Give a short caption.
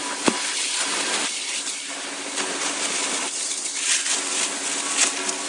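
Hypertherm Powermax45 XP plasma cutter cutting through the 3/8-inch steel wall of a propane tank: a steady hiss with scattered sharp crackles and pops.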